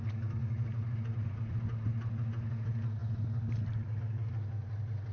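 Rolls-Royce 20/25's 3.7-litre straight-six engine idling steadily, a low even hum heard from behind the car near the tailpipe.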